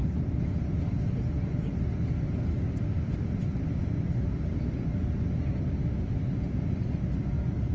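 Steady low rumble of cabin noise inside a passenger jet airliner in flight.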